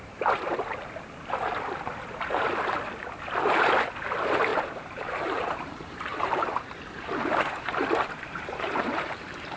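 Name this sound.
wading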